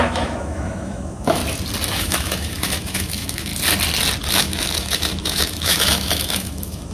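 Plastic packaging crinkling and rustling as it is handled, with many small crackles. It starts about a second in and stops about a second before the end, after a brief rustle at the start.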